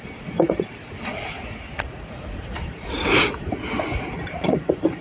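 A few faint clicks and a soft scrape about three seconds in: a small screw and spring being handled and fitted into a GM12F carburettor body by hand.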